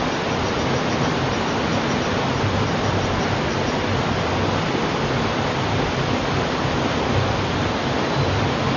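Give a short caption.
Steady rush of flowing water in a mountain stream.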